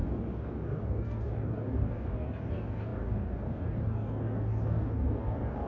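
Loud, steady din of a crowded exhibition hall, with a deep steady hum underneath that swells slightly past the middle, and a few faint clicks.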